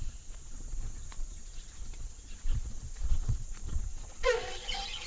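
Uneven low rumble of wind and handling on a camera microphone while walking, with a few faint footstep ticks. About four and a half seconds in, a short cough.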